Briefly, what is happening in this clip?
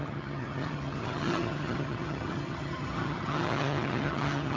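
A monster truck's supercharged V8 engine revving hard over and over as the truck drives across the arena's dirt floor, its pitch rising and falling.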